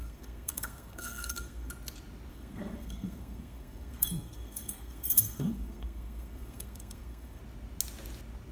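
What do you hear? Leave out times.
Scattered light clicks and small metallic taps of a Juki MO-6700DA serger being handled during threading, over a steady low hum.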